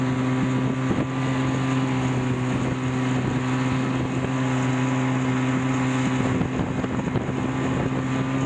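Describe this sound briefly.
Snowmobile engine running steadily at one even pitch, heard close behind it from a towed sled, with a constant rush of snow and wind.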